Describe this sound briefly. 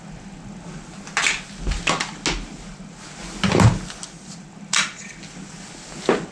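A series of clicks and knocks as a microdrive cartridge is pushed into a Sinclair QL and keys are pressed.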